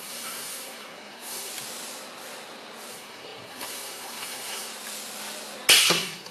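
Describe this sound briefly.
Desktop pneumatic hot stamping machine being worked: bursts of hissing compressed air and a few sharp metal clanks over a steady hum.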